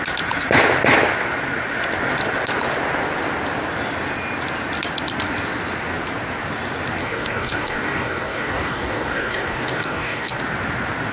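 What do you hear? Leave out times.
Scattered distant gunshots at irregular intervals, mostly faint sharp cracks.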